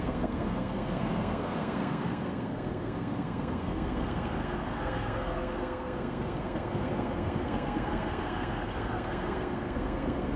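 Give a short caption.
TransPennine Express passenger train drawing into the platform and slowing to a stop, with a continuous rumble of wheels on rails.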